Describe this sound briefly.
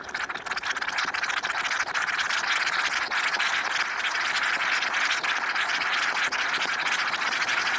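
The liquid in a wine glass is hissing and fizzing with a dense crackle after a ball is dropped in, while vapour billows out.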